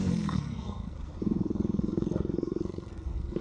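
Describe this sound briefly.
A Bajaj Pulsar NS125's single-cylinder engine running through an aftermarket SC exhaust as the bike rolls.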